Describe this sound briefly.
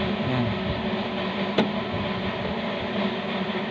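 Steady mechanical hum of a running machine.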